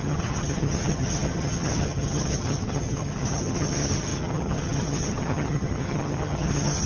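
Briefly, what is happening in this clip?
Wind buffeting an action camera's microphone.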